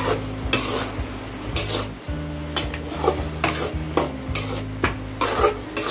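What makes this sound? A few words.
stirring food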